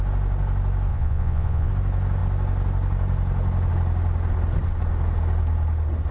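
Piper PA-28-161 Warrior's four-cylinder Lycoming engine running at low taxi power, a steady low drone that shifts slightly in tone near the end.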